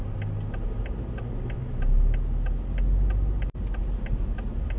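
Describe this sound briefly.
Car turn-signal indicator clicking steadily, a quick even tick-tock, over the low hum of the car moving slowly.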